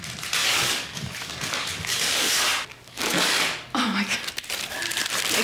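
Gift wrapping paper and tissue paper being torn and crumpled as a present is unwrapped, in two long rustling spells with a short break about halfway, then lighter rustling.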